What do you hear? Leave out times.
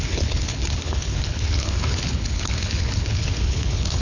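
Brush fire crackling as felled, dried palm fronds and swamp brush burn, with irregular sharp pops over a low rumble.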